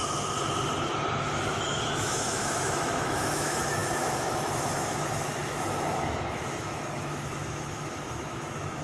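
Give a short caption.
Electric Skytrain pulling away from a station, heard from inside the car.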